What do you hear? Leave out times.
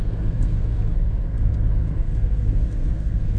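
Steady low rumble of a car driving along a town street, engine and tyre noise heard from inside the cabin, with a few faint ticks.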